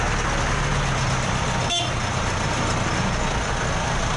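Busy street noise with a motor vehicle's engine running close by and one brief horn toot about two seconds in.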